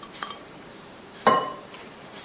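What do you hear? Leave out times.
Whisk stirring a runny egg-and-cream mixture in a glass bowl, with light clicks and a few sharper clinks against the glass.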